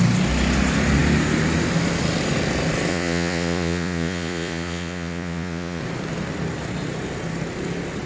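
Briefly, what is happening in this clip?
Road traffic at a city intersection, with cars, a small pickup truck and motorcycles driving past.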